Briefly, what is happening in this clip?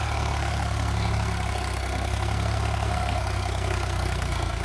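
Sonalika DI 47 RX tractor's diesel engine idling.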